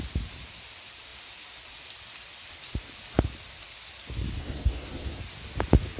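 Steady rain falling on a garden: an even hiss with single drops ticking close by now and then, a few louder ones in the second half. A low rumble comes in near the end.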